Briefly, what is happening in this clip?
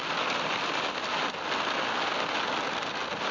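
Heavy rain falling on a car's roof and windshield, heard from inside the cabin: a steady dense hiss with many small drop hits.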